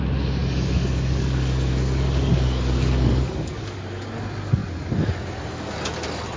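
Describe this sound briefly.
Diesel engine of a tandem-axle (torton) stake-bed truck driving past close by: a steady low drone that grows louder.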